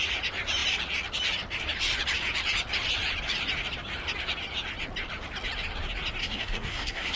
Náplavka, Feeding of gulls and swans - AIR VERSION
Feeding of gulls and swans in freezy sunday afternoon in the bank of Smíchov. (air version)
23 November 2008, 18:20